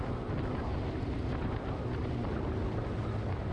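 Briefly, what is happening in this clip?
A motor vehicle's engine running steadily while driving along, with heavy wind noise buffeting the microphone.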